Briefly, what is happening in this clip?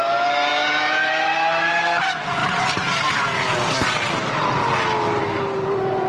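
Ferrari F2005 Formula 1 car's 3.0-litre V10 screaming at high revs around a circuit.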